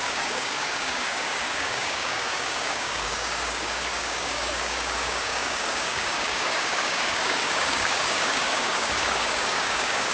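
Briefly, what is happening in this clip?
Small waterfall spilling down rock ledges: a steady rush of running water.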